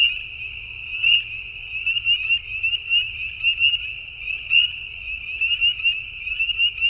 Roadside recording of spring peepers in ditch beside the road. Night recording less than 1hr after sunset. At 00:42 sec coyotes can be heard in the distance. No post processing.
ON, Canada, 25 April 2019